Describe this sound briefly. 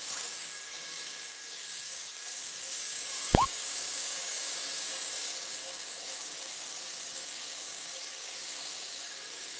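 Steady hiss of steam from a Shark Lift-Away Professional steam pocket mop (S3901) used as a handheld steamer.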